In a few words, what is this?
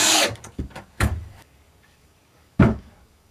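drill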